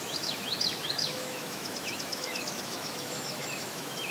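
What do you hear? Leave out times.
Several songbirds singing in a marsh.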